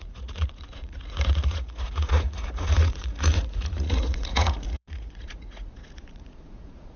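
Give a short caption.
A table knife sawing through the crisp breadcrumb crust of a fried coxinha.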